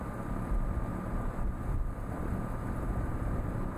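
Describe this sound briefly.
A 2010 Tempstar 3-ton heat pump outdoor unit running in heat: a steady compressor and fan hum.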